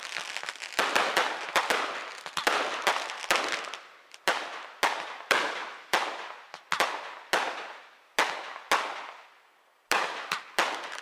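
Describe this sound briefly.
Aerial firework shells bursting in quick succession.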